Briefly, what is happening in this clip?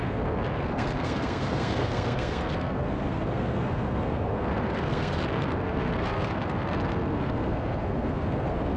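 Wind rushing over the microphone of a camera mounted on a hang glider in flight. A steady low rumble runs throughout.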